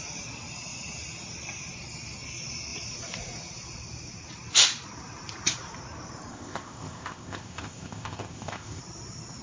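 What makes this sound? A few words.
carbonation machine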